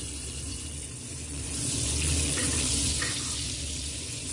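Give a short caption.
Wagyu New York steak and whole garlic cloves sizzling in hot oil in a pan.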